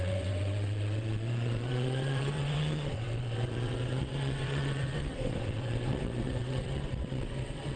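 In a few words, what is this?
motorcycle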